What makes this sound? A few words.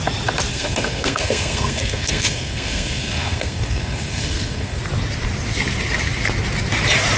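dry leaves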